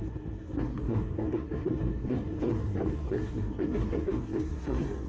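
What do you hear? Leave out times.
Tokyu Tamagawa line electric commuter train's wheels clacking over switches and rail joints as it runs through a station throat, heard from inside the driver's cab.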